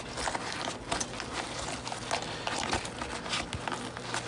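Handling noises as a DUI ZipGlove's rubber ring is pressed into the ZipSeal channel on a drysuit sleeve. There are scattered soft rubs, rustles and small clicks, with two sharper clicks a little past halfway.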